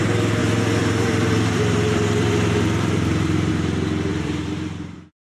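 Husqvarna CTH151 ride-on lawn tractor's engine running steadily as it drives past, fading out about five seconds in.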